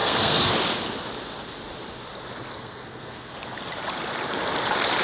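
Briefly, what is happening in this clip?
Gentle surf washing onto a sandy beach.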